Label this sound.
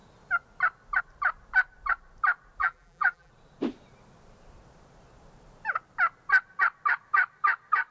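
turkey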